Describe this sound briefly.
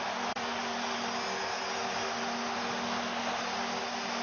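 Ice hockey arena crowd cheering loudly and steadily just after a home-team goal, with a low steady tone running beneath the cheering.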